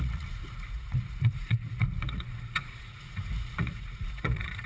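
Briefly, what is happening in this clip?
Wind and water noise aboard a J/24 keelboat sailing upwind, heeled over: a low, uneven rumble that rises and falls, with occasional sharp knocks.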